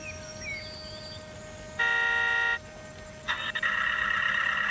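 A single horn blast lasting under a second, near the middle, typical of an RC model truck's sound-module horn. Faint bird chirps come before it, and from about three and a half seconds a steady mechanical running sound starts.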